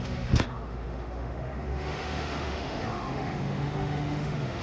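Street traffic noise: a steady low engine hum with faint distant voices, and two sharp clicks, one about half a second in and one near the end.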